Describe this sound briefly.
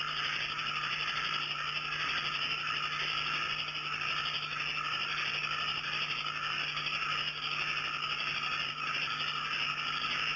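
Dense night chorus of small frogs and crickets calling without a break: a busy, rapidly pulsing frog chorus with steady high cricket trills above it and a steady low drone underneath.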